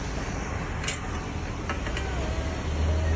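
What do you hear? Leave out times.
Bus interchange ambience.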